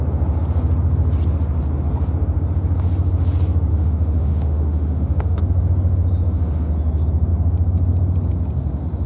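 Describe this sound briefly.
A steady, low engine drone, a deep hum with a few faint clicks over it.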